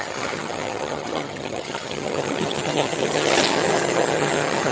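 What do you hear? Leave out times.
Sea waves washing against shore rocks, with wind buffeting the microphone.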